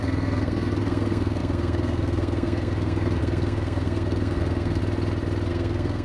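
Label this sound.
skid steer engine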